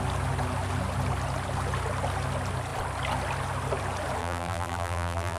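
Shallow stream water trickling and lapping over rocks, a steady, even hiss.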